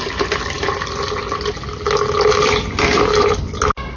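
Tea-based brine poured through a metal mesh strainer into a plastic bottle, splashing and trickling steadily. A faint steady ringing pitch comes in during the second half as the bottle fills, and the sound cuts off abruptly just before the end.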